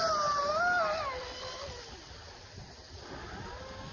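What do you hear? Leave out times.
RC mono boat's Traxxas Velineon 380 brushless motor and 630 Octura propeller whining at speed, the pitch rising and falling with the throttle.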